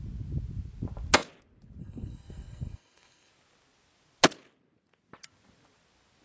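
Two single shots from SVD sniper rifles, about three seconds apart, each a sharp crack. A low rumble runs under the first shot and breaks off suddenly about two and a half seconds in.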